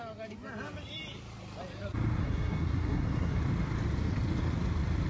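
A few words of men's speech, then a loud, steady low vehicle rumble for about three seconds that starts and stops abruptly.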